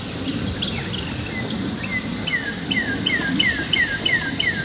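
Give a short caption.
Outdoor summer ambience.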